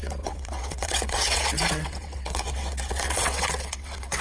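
A cardboard model box being opened and its clear plastic packaging pulled out and handled: a busy run of scrapes, rustles and sharp crinkling clicks over a steady low hum.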